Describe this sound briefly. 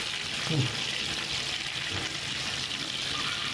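Whole river fish frying in hot oil in a wok, giving a steady loud sizzle as they are turned with metal tongs. Sizzling this loud is the sign that the oil is hot enough to fry fish without sticking.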